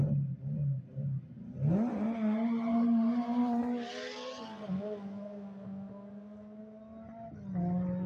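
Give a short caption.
Drag-race launch.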